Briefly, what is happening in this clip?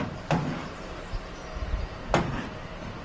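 Kitchen clatter.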